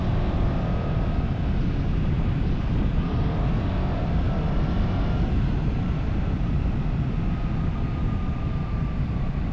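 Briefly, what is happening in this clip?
Yamaha Tricity 300 three-wheeled scooter being ridden, its engine note rising and falling with the throttle over a steady low wind rumble on the handlebar-mounted camera's microphone.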